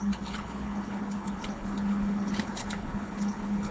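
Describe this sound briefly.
Beer poured from a can into a stainless steel camp cup.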